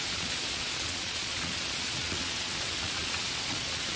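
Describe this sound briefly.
Hard rain falling steadily.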